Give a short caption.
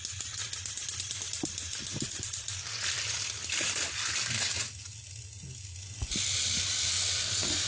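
Thomas & Friends TrackMaster battery-powered toy engines running on plastic track: a steady whirring of small gear motors and wheels.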